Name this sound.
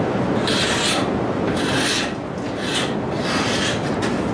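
wood scraping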